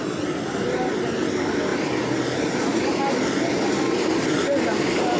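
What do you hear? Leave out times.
Roadside traffic noise: a vehicle's engine drone growing steadily louder as it approaches.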